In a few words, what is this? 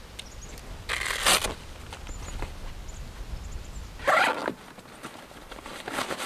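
zipper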